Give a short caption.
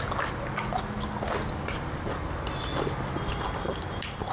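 A man eating rice mixed with dal by hand, close to the microphone: chewing and mouth sounds, heard as a run of short, irregular clicks.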